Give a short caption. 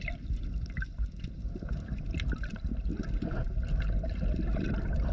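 Underwater water noise heard through a chest-mounted action camera's waterproof housing: steady low sloshing and gurgling from a swimming snorkeler, with scattered knocks.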